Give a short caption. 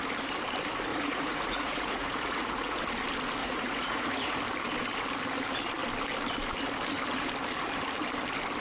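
Steady running water of a trickling stream.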